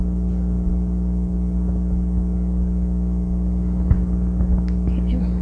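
Steady electrical mains hum with a low, even buzz, and a few faint clicks about two-thirds of the way through and near the end.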